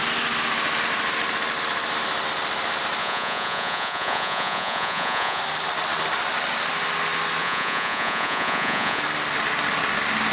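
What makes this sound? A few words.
snowblower engine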